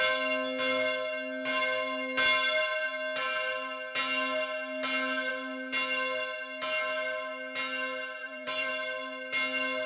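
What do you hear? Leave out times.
A church bell ringing.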